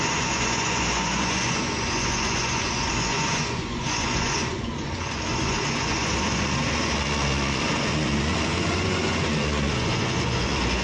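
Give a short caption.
MAN D0826 LOH inline six-cylinder diesel engine of a MAN Lion's Classic city bus running on the move, heard from inside the passenger cabin.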